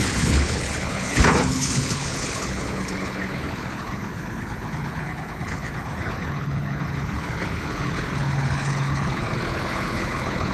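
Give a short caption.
Heavy vehicle engine running steadily at a low, even pace, with half a dozen loud thumps and clanks spread through.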